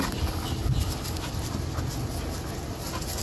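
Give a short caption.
Small dogs playing with a ball, panting and mouthing at it.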